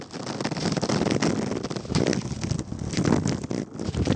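Scooter wheels rolling over rough concrete and gravel, a steady rumble full of small clicks, with wind buffeting the microphone.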